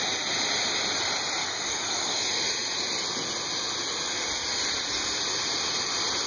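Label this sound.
water spray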